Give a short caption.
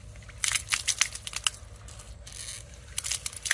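Homemade PVC deep-well hand pump being worked by hand.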